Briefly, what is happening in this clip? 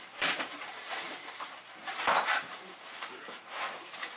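Cardboard boxes and packing inserts being handled and pulled out, with rustling and scraping and three sharp knocks.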